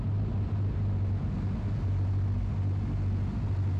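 Twin Suzuki 350 hp V6 outboard motors running steadily at high speed, a steady low drone over a rush of wind and churning wake water.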